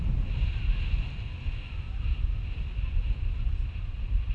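Wind buffeting the microphone in a heavy low rumble over the wash of breaking surf.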